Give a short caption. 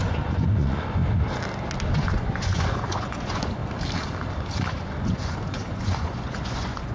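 Footsteps walking along a cemetery path covered in fallen autumn leaves.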